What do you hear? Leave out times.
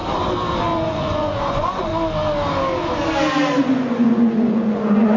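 Maserati MC12 Corsa's V12 race engine heard from inside the cockpit, revving up and down through gear changes and corners.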